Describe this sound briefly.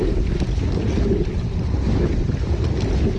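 Wind buffeting the microphone in a steady low rumble, over water lapping against the hull of a rowing shell sitting at rest.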